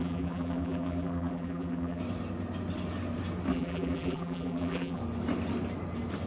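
Inside an ADL Enviro400 double-decker bus: the diesel engine running steadily at low revs, with light rattles and clicks from the bus interior.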